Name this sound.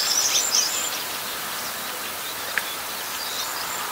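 bird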